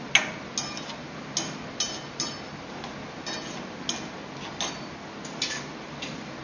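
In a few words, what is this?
spoon in pot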